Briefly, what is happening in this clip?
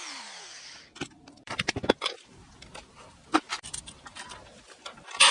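Cordless drill/driver running in several short bursts, driving screws into a wooden batten, with knocks and clatter of timber and tools being handled in between.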